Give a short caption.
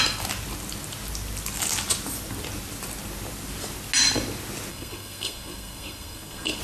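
Close-miked chewing of a bite of fried Schezwan chicken lollipop: soft crunches and wet mouth sounds scattered through.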